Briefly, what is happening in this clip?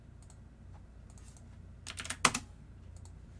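Typing on a computer keyboard: a few scattered keystrokes.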